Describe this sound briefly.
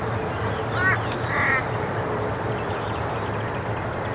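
Birds calling in short runs of quick repeated notes, again and again, over a steady low hum.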